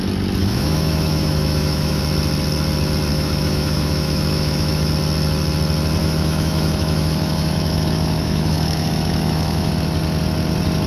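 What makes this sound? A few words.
tractor engine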